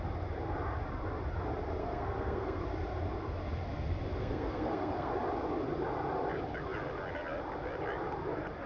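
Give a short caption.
XCOR rocket engine of the Rocket Racer firing through takeoff and climb-out: a loud, steady, deep roar with hiss.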